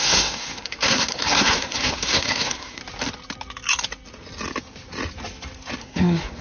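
Bag of Doritos crinkling loudly as it is pulled open and rummaged in, followed by quieter scattered crackles of the bag and crunching of tortilla chips being eaten.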